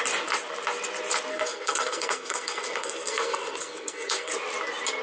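A fork mixing marinated chicken and cornflour in a bowl: faint, irregular clicks and scrapes of the fork against the bowl, over a faint steady hum.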